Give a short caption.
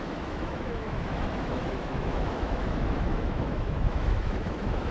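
Ocean waves washing against coastal rocks, a steady surging wash, with wind buffeting the microphone.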